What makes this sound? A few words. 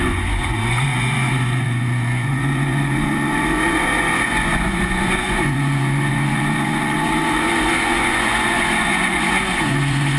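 race car engine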